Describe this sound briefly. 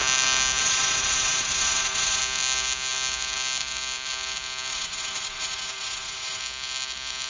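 AC TIG welding arc on aluminium at a fixed 100 amps from a trigger switch.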